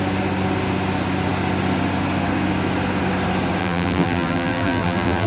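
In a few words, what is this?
diesel train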